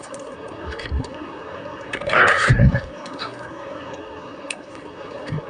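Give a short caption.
Kitchen knife cutting broccoli.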